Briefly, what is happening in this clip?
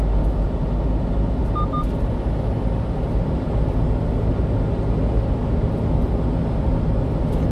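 Steady road and engine noise of a 1-ton truck cruising at highway speed, heard from inside the cab, strongest in the bass.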